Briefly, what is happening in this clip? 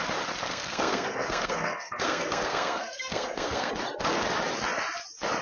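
Fireworks stock going off in a burning stall: a dense, continuous barrage of firecracker bangs and crackling.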